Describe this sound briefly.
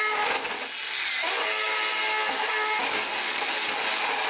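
Bosch EasyCut 12 cordless mini chain saw running and cutting through plastic, its motor giving a steady whine. The pitch wavers briefly as the blade bites.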